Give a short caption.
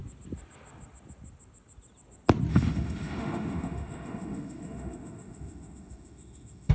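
Aerial firework shells bursting at a distance.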